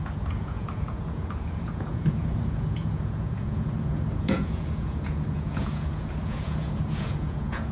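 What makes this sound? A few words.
pouring liquid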